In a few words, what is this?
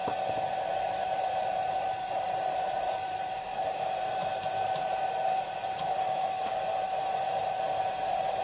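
hair dryer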